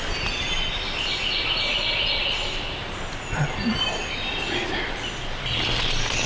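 Turkey calls in two spells, about a second in and again near the end, over steady outdoor background noise.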